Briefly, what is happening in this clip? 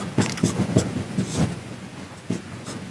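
Whiteboard marker writing on a whiteboard.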